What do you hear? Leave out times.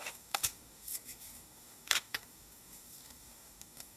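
Fingers tapping and scratching on small beach trinkets close to the microphone. A few scattered taps come first.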